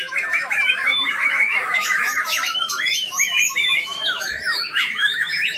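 Several caged white-rumped shamas (murai batu) singing at once on a contest rack. The sound is a dense, unbroken jumble of overlapping fast whistles, chatter and harsh calls.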